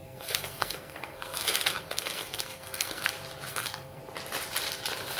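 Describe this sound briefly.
Thin Bible pages being leafed through: a run of quick rustles and crinkles with a few sharp clicks.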